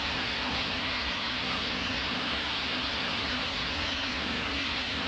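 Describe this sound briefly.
Large wall-mounted fan running: a steady rush of air with a constant low hum.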